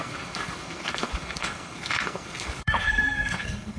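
Footsteps on a dirt trail covered in dry leaf litter, a light crunch with each step. Near the end, a single held animal call lasting about a second.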